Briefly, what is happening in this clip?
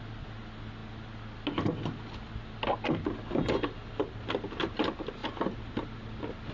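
Hard plastic knocking and clattering as a car's battery tray is pushed and seated into the engine bay.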